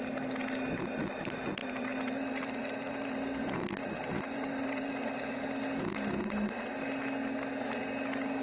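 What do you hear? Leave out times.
A machine runs steadily with a constant low hum while the sculpture's loose pieces, tossed about inside a stainless-steel drum, click and knock against it at irregular intervals, now singly, now several in quick succession.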